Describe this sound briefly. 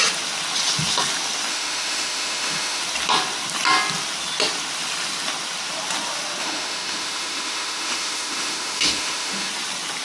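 Cassava balls deep-frying in a wok of oil, with a steady sizzle throughout. A slotted metal spatula turns them and clinks sharply against the pan a dozen or so times, some clinks ringing briefly.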